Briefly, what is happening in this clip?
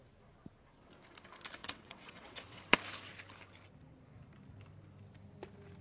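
Rustling of leaves and vines as a squash is handled and pulled from a trellis.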